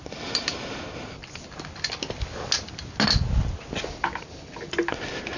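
Scattered faint clicks and light knocks of hand tools and parts being handled on top of the engine during a spark plug change, with one duller knock a little past halfway.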